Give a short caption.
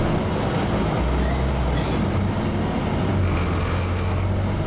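Inside a Scania OmniCity single-deck bus on the move: the engine drones low and steady under road noise, its note stepping up and down several times as the bus changes speed.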